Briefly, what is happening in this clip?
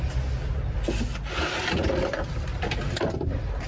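Knocks and clatter of gear being handled and set down in a van's cargo area over a steady low rumble, with a few short stretches of indistinct talk.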